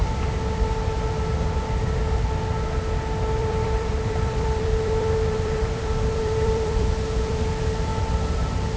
soundscape near Garzweiler brown coal mining, wind in trees
(SD702, DPA4060)